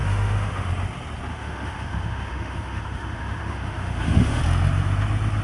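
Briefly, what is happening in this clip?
Loaded dump truck's diesel engine running as the truck moves, swelling and easing off several times with the throttle.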